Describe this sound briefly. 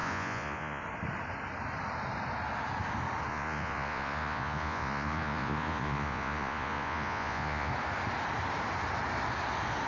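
Road traffic passing close by, cars and a city bus, with a steady rush of tyre and engine noise.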